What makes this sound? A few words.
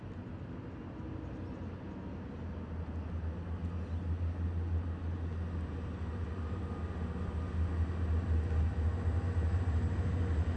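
diesel locomotive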